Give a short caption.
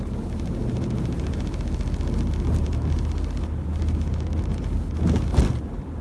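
Road noise and engine drone heard from inside a moving car's cabin at highway speed. A few short knocks and bumps cut through it.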